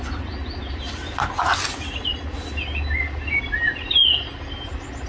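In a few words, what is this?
bird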